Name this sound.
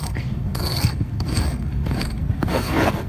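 hatchet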